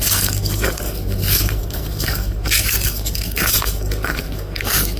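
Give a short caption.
Footsteps crunching and crackling on a forest trail strewn with dry leaves and twigs, at a steady walking pace, over a low rumble of camera handling.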